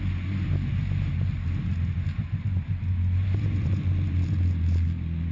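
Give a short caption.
Wind buffeting the microphone of a GoPro Hero HD 2 carried on a stunt kite in flight.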